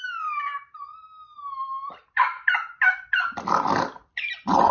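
A man imitating a dog howling: one long howl that falls in pitch and holds for about two seconds, then four quick yips and some rougher, barking sounds near the end.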